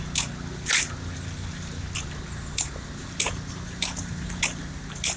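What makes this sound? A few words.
footsteps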